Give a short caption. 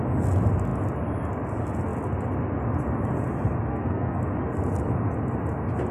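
Steady road and engine noise heard inside a car cabin while driving at highway speed, an even low rumble with no breaks.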